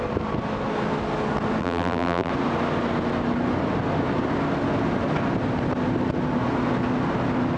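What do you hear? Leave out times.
Jet boat engine running steadily at speed, with a continuous rush of water and wind around the moving boat.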